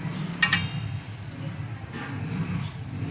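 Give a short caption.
Wet eggplants being set down on a stainless steel plate: a few light knocks and clinks against the metal.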